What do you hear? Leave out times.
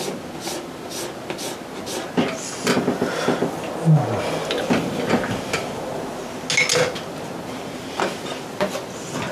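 A one-inch flat brush scrubbing over hot-pressed watercolour paper in short, repeated rubbing strokes, lifting wet paint back out of the painting. Faint taps and knocks come between the strokes.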